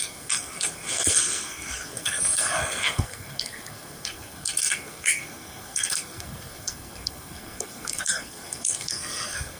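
Plastic Lego bricks being handled and pressed together: a scatter of small, irregular clicks with soft rustling between them, the sharpest clicks coming close together near the end.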